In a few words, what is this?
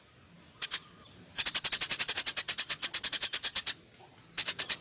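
songbird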